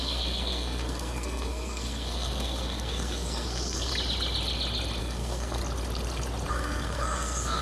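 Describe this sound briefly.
Backyard songbirds chirping and twittering.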